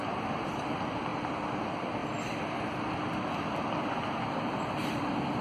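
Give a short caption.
Steady city road traffic noise as a battery-electric bus drives past close by.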